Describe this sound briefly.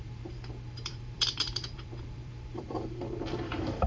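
A snowshoe binding with an aluminum crampon being handled and fitted by hand: scattered small clicks and taps.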